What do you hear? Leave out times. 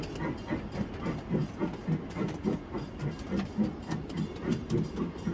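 Ride-on miniature train running on its track, its wheels clicking over the rail joints in a steady rhythm.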